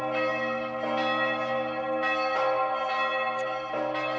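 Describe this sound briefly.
The Augustin bell, a very large swinging church bell, pealing.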